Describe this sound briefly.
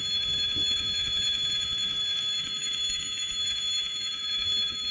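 Level-crossing warning bell ringing continuously.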